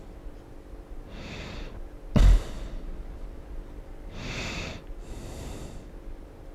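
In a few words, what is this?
breathing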